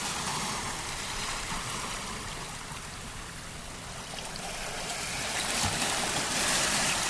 Olympic National Park, Washington, Beach Headlands - Waves over Tidepool Rocks, Headlands North of Third Beach
Olympic National Park 3rd Beach - Waves over Tidepool Rocks